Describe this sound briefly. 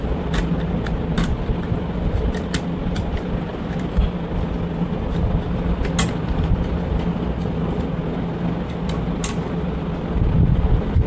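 Scattered light clicks and taps of a screwdriver and fingers working the plastic housing and wiring of an opened electric clothes iron.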